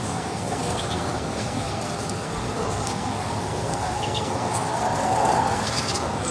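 Small finches giving short, soft chirps scattered through, over a steady faint hiss that swells briefly about four and a half seconds in.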